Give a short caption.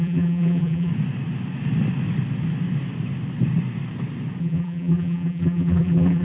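Wind buffeting the nest camera's microphone: a steady low rumble that swells and eases in several gusts.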